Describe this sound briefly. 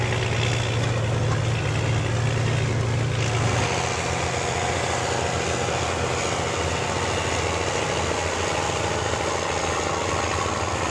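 Heavy diesel engines of large four-wheel-drive farm tractors running steadily.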